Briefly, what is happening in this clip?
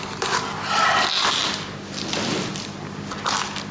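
Plastic bags and a foam wrapping sheet being handled and unwrapped.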